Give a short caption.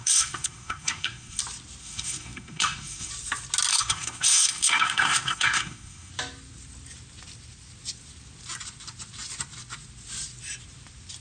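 Hand ratchet clicking in short bursts as 12 mm bolts are backed out.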